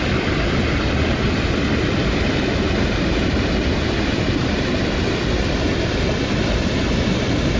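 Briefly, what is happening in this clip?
Water pouring over a small weir into the pool below.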